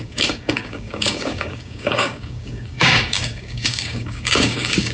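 Packaging being handled and torn open: a run of crinkling, tearing rustles, the sharpest about three seconds in.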